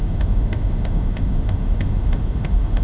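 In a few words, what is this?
car exhaust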